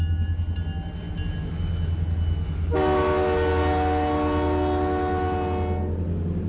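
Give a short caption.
Diesel locomotive sounds.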